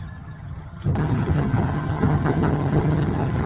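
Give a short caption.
Heavy earthmoving machinery running steadily, its engine rumble constant.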